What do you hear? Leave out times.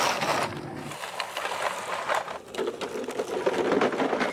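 Plastic toy trucks pushed along over dry leaf litter, dirt and grass: wheels crunching through the leaves and the plastic bodies rattling, in uneven stretches with short pauses.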